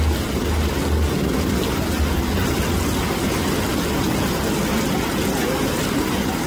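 Heavy rain pouring steadily onto a flooded street, a dense even hiss, with a low pulsing bass underneath.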